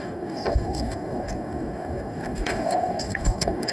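Football trading cards being handled by hand: faint flicks and taps of card stock sliding and knocking together, with one sharper snap a little over two and a half seconds in.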